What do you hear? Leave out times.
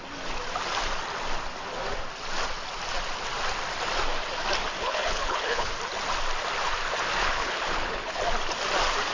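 Surf washing onto a sandy beach, with a regular rhythm of footsteps in the sand.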